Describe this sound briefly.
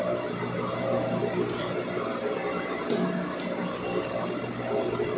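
Sewing machine motor switched on and running idle with a steady hum, not stitching, while fabric is handled and smoothed on the table.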